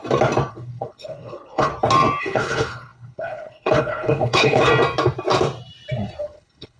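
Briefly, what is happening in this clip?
Stainless-steel gas stove burner parts clinking and scraping as they are fitted back onto the burner base.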